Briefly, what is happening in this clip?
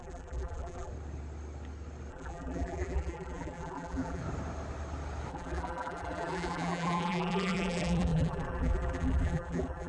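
A vehicle passes by.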